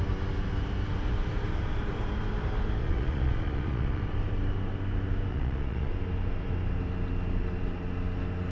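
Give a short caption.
Triumph Street Triple 765 RS's three-cylinder engine running steadily from onboard the moving motorcycle. The engine note shifts in pitch a couple of times.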